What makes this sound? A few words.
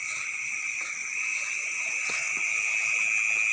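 insects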